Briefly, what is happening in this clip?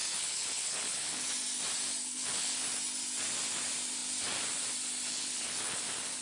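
Steam cleaner's hand nozzle jetting steam onto a tiled floor: a loud, steady hiss.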